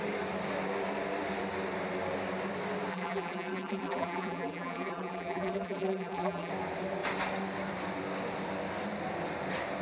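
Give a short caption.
A pack of saloon stock cars racing on a shale track, many engines running together in a loud, steady mix of tones.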